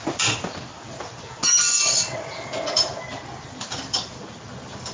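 Metal hand tools clicking and clinking against engine parts, with one louder metallic clatter of about half a second, ringing briefly, near the middle.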